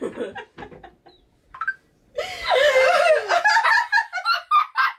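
Two women laughing. The laughter dies away to a brief pause, then a loud, squealing laugh breaks out about two seconds in and runs into quick, repeated bursts of laughter.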